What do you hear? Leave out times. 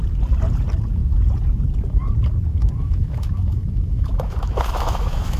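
Wind rumbling on a body-worn microphone.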